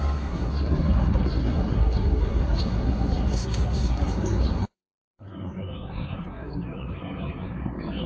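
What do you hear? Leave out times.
Birds chirping over a steady low outdoor rumble with a faint hum.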